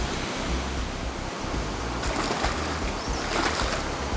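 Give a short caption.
Water splashing at the pond's edge as a hooked fish is brought in to the net.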